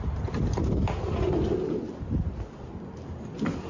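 Automatic sliding glass doors of a shop entrance opening as someone walks through, over steady low rumbling handling noise on a phone microphone, with a few knocks in the first second.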